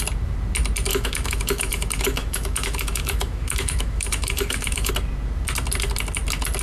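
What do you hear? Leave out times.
Typing at about 60 words per minute on a Leopold FC660M keyboard with clicky Cherry MX Blue switches and PBT keycaps.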